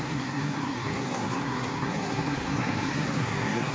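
Hot oil sizzling and bubbling steadily around large dough buns deep-frying in a wok, with fine crackling.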